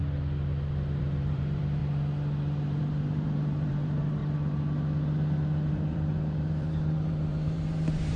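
Tow boat's engine running steadily at a constant high throttle, a continuous hum across the lake as the boat pulls the tow line out. About eight seconds in, a rush of wind and rustling on the microphone joins it as the paraglider is pulled into launch.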